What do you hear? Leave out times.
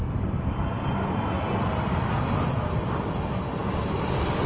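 Boeing 777 jet engines on final approach, passing low and close: loud, steady jet noise with a whine that slides slightly lower as the aircraft goes by.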